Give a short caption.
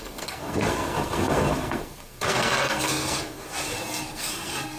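Oven door of an electric range being opened, a glass loaf pan slid onto the wire oven rack and the door shut again: clunks, clatter and scraping of metal and glass.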